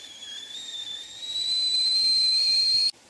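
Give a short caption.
A high, steady whistle that glides slowly up in pitch and grows louder.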